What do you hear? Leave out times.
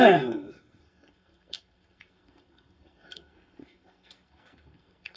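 Two people eating rice-vermicelli noodle soup at a table: quiet chewing and slurping of noodles, with spoons and forks clicking against ceramic bowls.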